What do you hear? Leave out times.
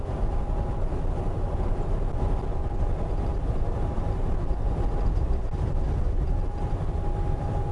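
Semi truck cruising at highway speed, heard from inside the cab: a steady low engine drone and road rumble with a thin steady whine over it.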